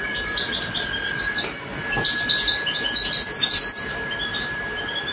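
Small bird chirping and singing in short high notes, busiest in the middle and easing off near the end, over a faint steady high whine.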